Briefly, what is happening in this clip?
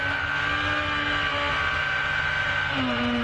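Onboard sound of a carburetted 600cc racing motorcycle's engine at race pace, its note stepping with gear changes and sinking in long glides as the bike slows for corners, over steady wind rush.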